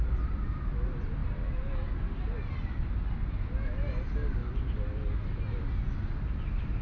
榮星公園, Zhongshan District - in the Park
Afternoon park, Dogs barking, People walking in the park and rest, Traffic Sound, Binaural recordings, Zoom H4n + Soundman OKM II
Taipei City, Zhongshan District, 榮星花園, 20 January 2014